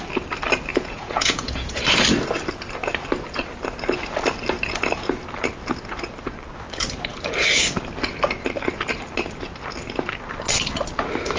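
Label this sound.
eating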